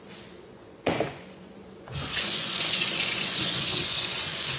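A single sharp knock a little past a second in, then a kitchen faucet starts at about two seconds and water runs steadily into a bowl in the sink.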